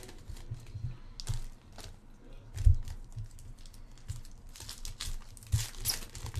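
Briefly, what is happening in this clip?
Trading-card pack wrappers crinkling as packs are handled.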